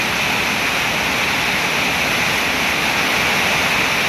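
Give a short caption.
Rain falling heavily and steadily: an even hiss of water.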